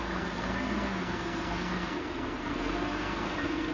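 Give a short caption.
Diesel engine of heavy earthmoving machinery running steadily.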